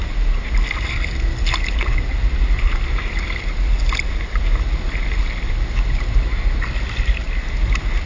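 Kayak paddling: the paddle blades dipping and splashing in the water with a few sharper splashes or clicks, over a steady low rumble.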